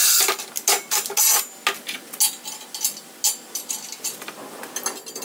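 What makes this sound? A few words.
cordless drill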